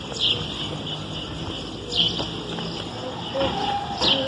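Outdoor ambience: three short, high, falling chirps about two seconds apart over a steady high-pitched hum, with faint distant voices near the end.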